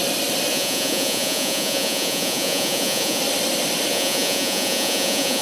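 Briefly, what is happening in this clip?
Model gas-turbine engine of a Vario XLC RC helicopter running on the ground with its rotors turning, a steady jet-like whine over rushing noise. Its tones rise slowly in pitch and it grows slightly louder as the rotor spools up toward lift-off.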